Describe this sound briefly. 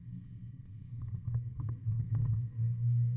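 Mazda Miata's stock 1.6-litre four-cylinder engine idling.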